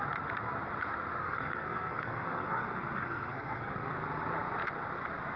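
Steady street traffic noise from passing motorcycles and tricycles, with wind on the microphone and about six sharp clicks scattered through.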